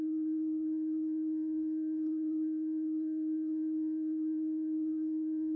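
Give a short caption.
A steady 315 Hz reference tone at the nominal 250 nWb/m recording level, played back from a measurement test cassette on a Mayak-233 cassette deck for calibrating gain and level meters.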